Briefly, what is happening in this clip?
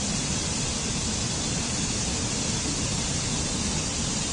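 Water of a rocky stream rushing and cascading over boulders, a steady even rush.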